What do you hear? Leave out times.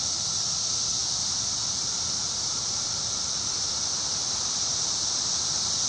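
Chorus of 17-year periodical cicadas: a steady, high-pitched, continuous drone that never breaks.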